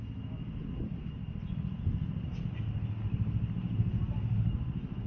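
City street ambience: a low traffic rumble that swells as a vehicle passes about halfway through.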